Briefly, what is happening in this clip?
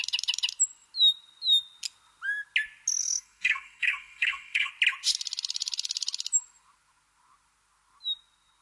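Songbirds singing.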